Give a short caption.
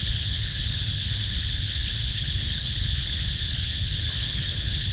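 Steady insect chorus: a continuous high buzzing drone that never breaks or changes.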